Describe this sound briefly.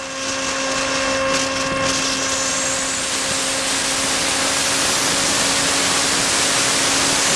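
Motor and propeller of a model aircraft heard from its onboard camera as a steady hum, under a rushing hiss of wind and rain on the wet microphone.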